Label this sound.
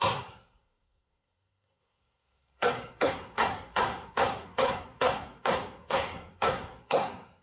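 hammer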